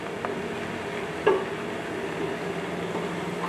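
Lamb pieces and spices sizzling as they brown in butter in a stainless steel pot, stirred with a wooden spoon. The spoon knocks sharply against the pot a couple of times, the louder knock about a second in.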